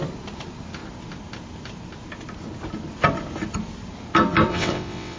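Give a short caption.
Box wrench turning the threaded rod of a sling-chair spreader tool, forcing the chair frame rails apart.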